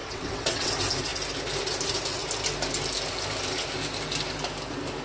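Hot caramel sizzling and bubbling as it is poured from a frying pan into an aluminium pot, with a light knock of the pan about half a second in.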